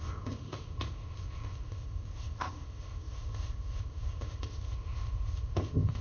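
Silvertip shaving brush working lather over a stubbled face: irregular soft brushing strokes against the skin, with a few sharp clicks, the loudest about two seconds in, over a steady low hum.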